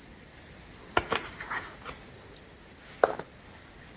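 A few faint, short taps and clicks over near silence, a pair about a second in and another pair a little after three seconds: a silicone spatula and a plastic yogurt pot knocking against a ceramic mixing bowl.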